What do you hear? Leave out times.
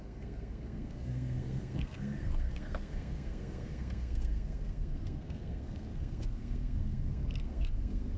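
Car cabin noise while driving slowly.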